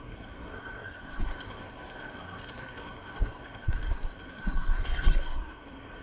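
Train noise: irregular low thuds, loudest in a cluster from about three and a half to five seconds in, over a faint steady high tone.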